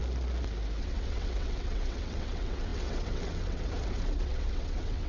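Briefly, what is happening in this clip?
Steady low rumble inside a moving car: engine and tyre noise heard from the cabin.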